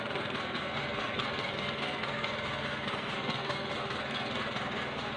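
Outrigger boat's engine running steadily with an even pulse while the boat is under way.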